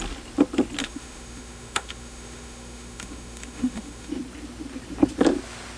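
Scattered small clicks and ticks of hands working a fly at a fly-tying vise: tying thread, bobbin and materials being handled, over a faint low steady hum.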